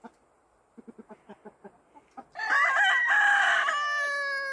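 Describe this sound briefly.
Chickens clucking softly in short, scattered calls.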